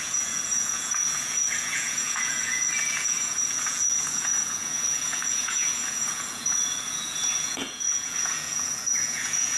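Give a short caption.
Steel multitool being handled: small metallic clicks and rustles as the blade and pliers are worked.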